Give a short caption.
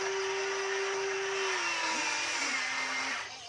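Electric motors of a toy RC excavator whining as the boom, arm and bucket move, the pitch stepping up and down as each motion starts and stops.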